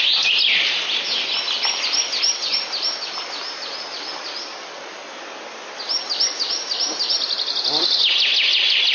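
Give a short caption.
Songbirds singing in a forest.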